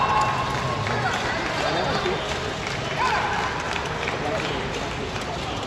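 Voices in a badminton arena between points: a loud drawn-out shout at the start, then spectators murmuring and calling out, with another short call about two and a half seconds in.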